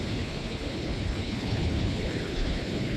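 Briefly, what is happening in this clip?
Sea surf in a moderate swell breaking and washing up a pebble beach: a steady rushing hiss. Wind buffets the microphone with a low rumble.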